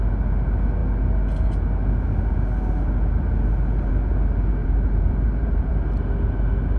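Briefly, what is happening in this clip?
Inside the cabin of an E2-series Shinkansen train slowing into a station: a steady low rumble of wheels and rushing air.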